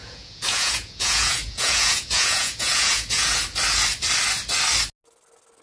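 Aerosol can of copper gasket spray hissing in about nine short bursts, roughly two a second, as a light coat goes onto a metal head gasket. The bursts cut off abruptly near the end.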